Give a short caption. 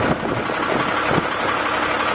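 A 2000 Freightliner fuel truck's diesel engine idling.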